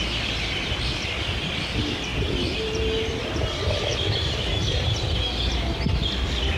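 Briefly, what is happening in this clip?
Many birds chirping and chattering at once in a dense, continuous chorus, with a low steady hum underneath.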